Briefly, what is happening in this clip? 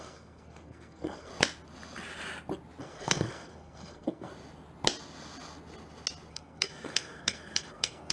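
Rusty steel pliers worked open and closed by hand, their jaws clicking shut.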